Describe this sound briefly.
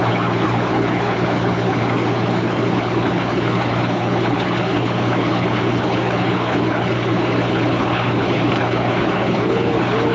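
Miniature railway train running, heard from a passenger carriage: a steady low hum from the locomotive with the rumble and rattle of wheels on the track.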